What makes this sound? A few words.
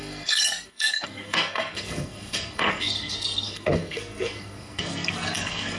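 espresso machine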